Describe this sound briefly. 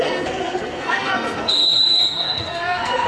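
Echoing sports-hall din of players' and spectators' voices during an indoor futsal match, with the thuds of the ball being kicked and bouncing on the hard floor.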